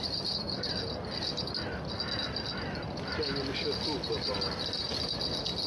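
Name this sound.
cricket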